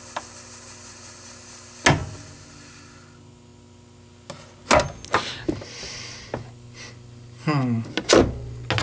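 Early Magnavox laserdisc player's disc spinning down with a faint falling whine, then a sharp click about two seconds in, as the lid lock, which holds the lid shut until the disc has nearly stopped, lets go. The lid clunks open with several knocks, and the disc scrapes and thumps as it is lifted off the spindle near the end.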